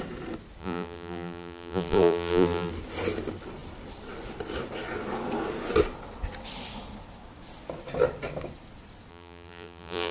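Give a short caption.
Cardboard model-kit box being handled and opened.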